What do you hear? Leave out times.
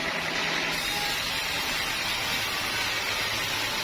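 Band sawmill running steadily, its band-saw blade ripping lengthwise through a teak log, a constant motor hum under a sawing whine and hiss.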